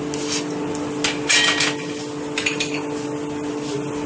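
A few short clinks and scrapes of a metal spoon as potato filling is scooped and spooned onto a dosa on a non-stick tawa, the loudest about one and a half seconds in, over a steady low hum.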